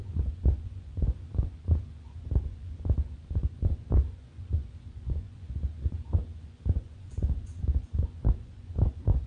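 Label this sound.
finger tapping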